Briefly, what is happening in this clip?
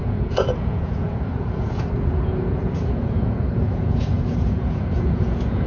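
Steady low rumble of vehicle engines and traffic.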